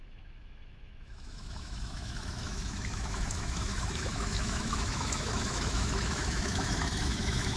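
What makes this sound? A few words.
draining water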